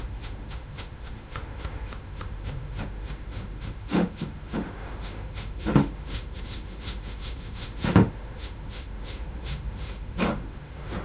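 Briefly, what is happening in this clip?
Stiff paintbrush dry-brushing the textured fur sculpt of a plastic action-figure arm: a steady scratchy rubbing of bristles flicking across the raised ridges in rapid fine strokes. A few louder short knocks come through now and then.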